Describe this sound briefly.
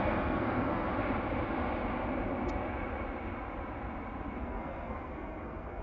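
Airbus A320-200 airliner's jet engines at takeoff power as it climbs away.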